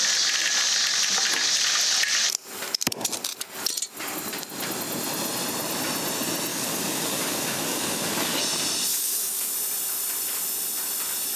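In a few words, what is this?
blade quench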